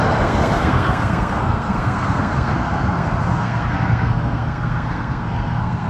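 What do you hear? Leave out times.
Airliner engines at an airport, a Dash 8 Q400's turboprops after landing and a Boeing 737's jets taxiing: a steady low hum under a broad rushing noise that slowly fades.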